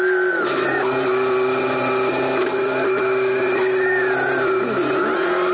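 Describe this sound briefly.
SkyTrak telehandler engine running steadily under load while its hydraulics lift and carry a bundle of steel beams on the forks.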